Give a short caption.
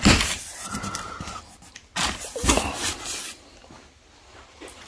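Cardboard shipping-box flaps being folded open and handled, with plastic air-pillow packing rustling in between.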